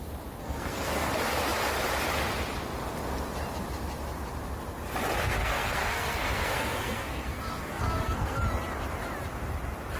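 Sea waves breaking and washing up on a sandy beach, swelling three times about four to five seconds apart, with low wind buffeting on the microphone.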